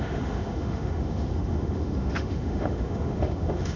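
A person quietly sipping and swallowing rinse water from a wooden bowl, heard as a few faint clicks over a low, steady outdoor rumble.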